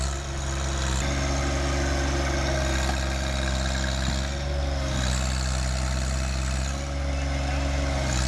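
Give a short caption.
John Deere 1025R compact tractor's three-cylinder diesel engine running steadily while its front loader digs into soil.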